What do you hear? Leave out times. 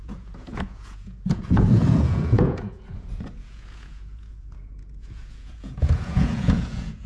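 Handling noises with a wooden ring.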